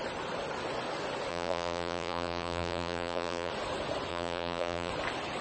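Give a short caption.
Shallow stream running over rocks: an even, steady wash of water, with a steady high-pitched hiss above it.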